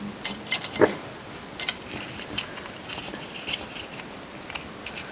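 Thin gold foil from a chocolate coin wrapper crinkling in scattered short crackles as fingers press and pinch it into a small cup shape.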